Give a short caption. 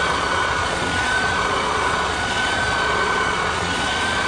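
Floor edger sander running an 80-grit silicon carbide disc across hardwood floorboards: a steady, slightly wavering high motor whine over the hiss of the disc cutting the timber.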